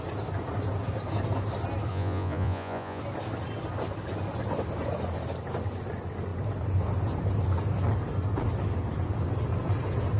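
Steady low rumble of vehicle engines running, under a haze of outdoor background noise, with a few faint clicks.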